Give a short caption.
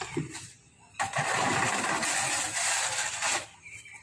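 Long-handled hoe scraping buffalo dung along a concrete floor.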